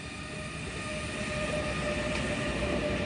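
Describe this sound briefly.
Intermodal freight train hauled by a class 186 electric locomotive rolling past.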